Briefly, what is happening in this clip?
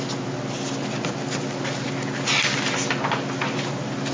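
Pages of a large picture book rustling as they are turned and handled: a few short, crisp rustles.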